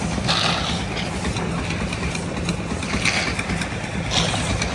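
An engine running steadily at an even speed, with a few brief noises on top of it now and then.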